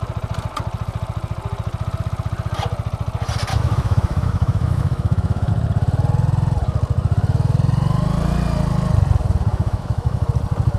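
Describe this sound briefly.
Motorcycle engine running close up, a steady fast pulse.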